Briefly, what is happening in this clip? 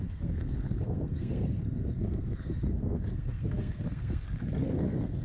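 Mountain bike rolling fast down a dirt trail. Heavy wind noise on the microphone mixes with tyre rumble and frequent rattling knocks over bumps and roots.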